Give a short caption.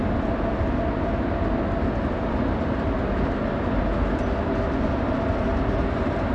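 WAG-7 electric locomotives running slowly at shunting speed, a steady machine hum from the locomotive with a constant tone, broken by several loud metallic clanks of wagon and coupler gear.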